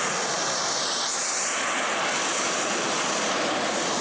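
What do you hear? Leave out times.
Jet engine of a radio-controlled BAE Hawk model jet.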